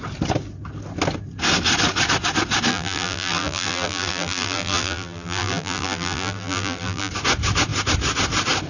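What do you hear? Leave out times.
Wet clothes being scrubbed by hand on a hard floor: rapid, even back-and-forth scrubbing strokes in long runs with short pauses.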